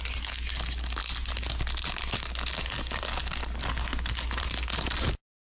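Foil wrapper of a Magic: The Gathering Double Masters 2022 draft booster pack crinkling and tearing as it is ripped open by hand, with the cards sliding out of it. The sound cuts off abruptly near the end.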